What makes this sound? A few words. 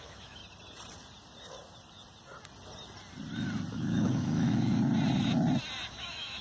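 dog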